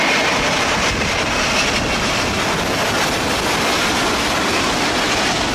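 Twin-engine widebody airliner's jet engines at takeoff thrust: a loud, steady roar with wind rumble on the microphone.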